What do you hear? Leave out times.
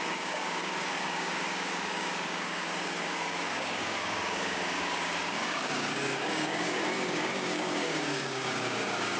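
2009 Kawasaki Ninja 250R's 249 cc parallel-twin engine idling steadily.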